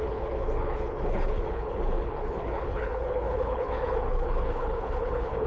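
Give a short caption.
SkyTrain car running steadily along the Expo Line, heard from inside the car.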